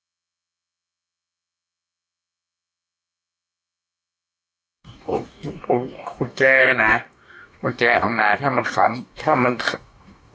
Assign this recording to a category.
Speech > Solo speech